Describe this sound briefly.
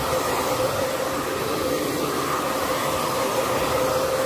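Hand-held hair dryer blowing steadily with a steady hum, drying the freshly applied mahogany bitumen stain on a wooden plaque.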